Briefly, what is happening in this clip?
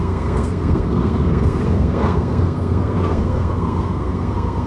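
Commuter train running at speed, heard from inside the carriage.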